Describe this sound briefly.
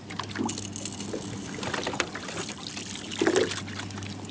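Water lapping and trickling against the side of a small aluminum fishing boat, with scattered light knocks and handling sounds over a steady low hum.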